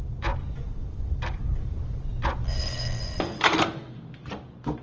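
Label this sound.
alarm clock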